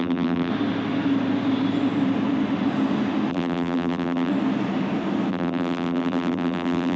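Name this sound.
jet engine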